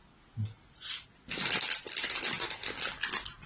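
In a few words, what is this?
packaging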